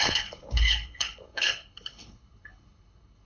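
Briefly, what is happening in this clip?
A drinking glass being set down upside down on a plate: a few clinks and knocks of glass against the plate.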